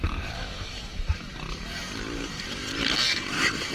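Enduro dirt bike engine revving, its pitch rising and falling, mixed with spectators' voices and a loud shout about three seconds in.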